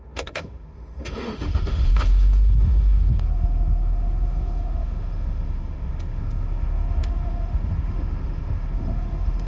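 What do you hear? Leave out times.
Audi Cabriolet engine idling, heard from inside the cabin as a steady low rumble.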